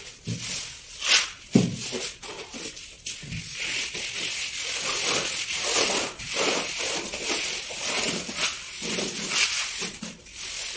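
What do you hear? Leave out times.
Plastering tools scraping and rubbing over fresh cement plaster on a wall in rough back-and-forth strokes.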